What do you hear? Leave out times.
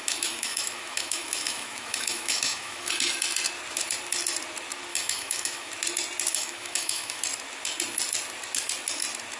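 Model freight train of hopper cars rolling past close by, its metal wheels clicking rapidly and irregularly on the track joints in quick clusters.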